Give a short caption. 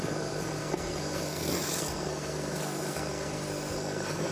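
Electric power tool motor running steadily with a constant hum. Several short, harsher hissing bursts come over it, typical of the tool working metal.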